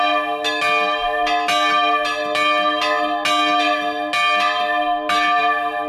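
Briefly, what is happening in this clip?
Bronze church bells swinging in a wooden belfry and ringing together, heard up close. Their clappers strike in a steady, overlapping rhythm, over a long ringing hum that never dies away between strokes.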